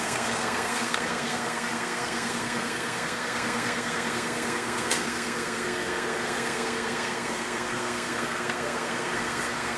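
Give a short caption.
Electric gear motor driving the single-action scraper agitator of a Groen RA-100 100-gallon stainless steel kettle, running steadily with an empty bowl: a constant mechanical hum and whine.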